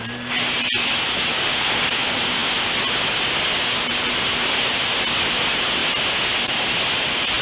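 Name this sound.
RC plane motor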